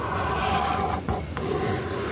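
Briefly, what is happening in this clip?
Scratch-off lottery ticket being scraped.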